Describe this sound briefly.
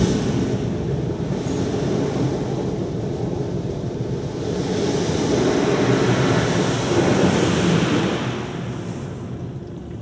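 Ryko Ultrasonic US2001 touch-free car wash spraying water onto the car as its gantry travels over it, heard from inside the cabin: a rushing hiss of spray on the body and glass.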